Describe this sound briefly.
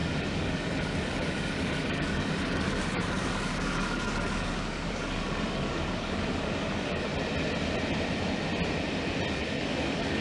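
Passenger train of Pullman coaches passing at speed, its wheels clattering over the rails.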